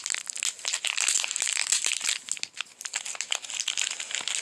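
Small plastic candy packet crinkling as it is handled and worked open, a dense run of sharp crackles with a brief lull a little past the middle.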